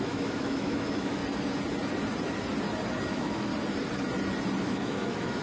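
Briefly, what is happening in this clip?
Steady background hum and hiss of a large machine-shop hall, with a few faint steady tones in it.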